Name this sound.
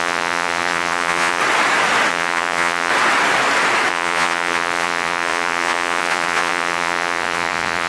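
applause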